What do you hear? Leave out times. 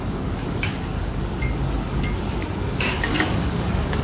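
Metal utensils clinking and tapping a number of times against pans or a griddle at a roti street stall, over steady street traffic.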